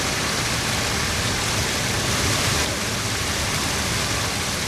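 Water of a shallow stream running over stones and pebbles: a steady rushing noise that eases slightly about two and a half seconds in.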